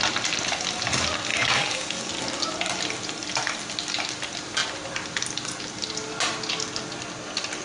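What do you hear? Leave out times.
Marinated fish pieces frying in hot oil in a karahi, a steady sizzle with scattered crackles, as a wire mesh skimmer lifts pieces out. A few sharper clinks from the skimmer in the pan.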